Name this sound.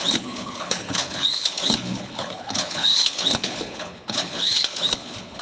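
strapping machine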